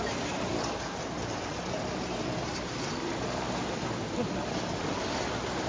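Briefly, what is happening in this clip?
Rushing, splashing water.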